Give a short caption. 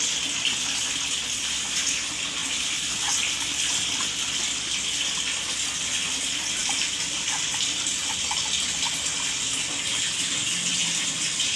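A steady hiss of water.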